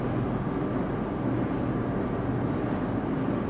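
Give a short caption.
Marker pen writing on a whiteboard, faint short strokes over a steady low background hum.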